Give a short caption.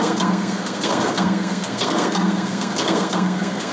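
Saddle-stitching and inline trim-and-perf machinery running: a steady mechanical whir.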